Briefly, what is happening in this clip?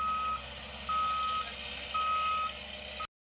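Reversing (travel) alarm of a CAT M317D wheeled excavator.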